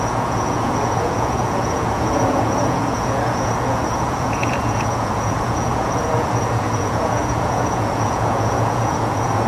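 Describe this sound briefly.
A steady, high-pitched insect trill that pulses rapidly and evenly without a break, over a low steady hum and an even wash of background noise.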